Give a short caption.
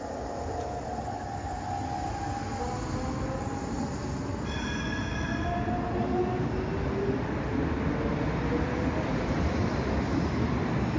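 Frankfurt U-Bahn light-rail train running into the station and past close by, its rumble growing steadily louder, with tones that glide in pitch.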